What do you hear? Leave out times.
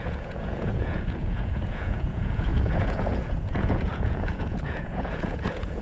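Mountain bike descending a dirt forest trail at race speed: a steady rush of tyres on dirt and wind on the helmet-camera microphone, with frequent knocks and rattles from the bike over bumps.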